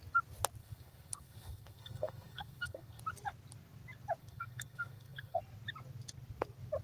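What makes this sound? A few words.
francolin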